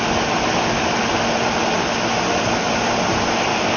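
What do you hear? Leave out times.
1967 Nissan Patrol's 4.0-litre P-series straight-six engine running steadily.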